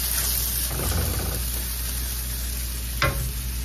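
Sliced onion and ginger sizzling in an aluminium wok as coconut milk is poured in and stirred with a wooden spoon, the frying sizzle softening under the liquid. Two sharp knocks near the end.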